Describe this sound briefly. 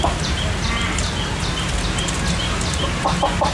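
Animal clucking calls.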